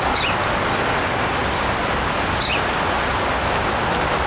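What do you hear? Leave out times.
Steady rain falling.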